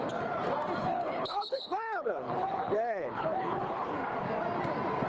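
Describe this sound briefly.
Basketball game on a hardwood gym court: sneakers squeaking, the ball bouncing, and players' and spectators' voices echoing in a large hall.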